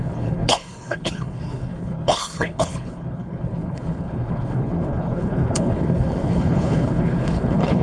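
A man coughing and clearing his throat several times in the first three seconds, over the steady hum of a car's engine and road noise inside the cabin; after that only the steady cabin hum runs on.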